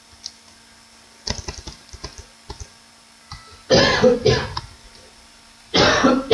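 A few soft computer-keyboard keystrokes, then a person coughs twice, about two seconds apart.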